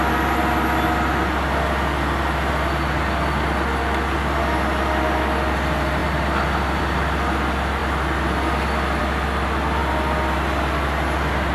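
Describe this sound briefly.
Hitachi ZX 350-3 high-reach demolition excavator's diesel engine running steadily under working load. Hydraulic whine comes and goes as the boom and jaw move.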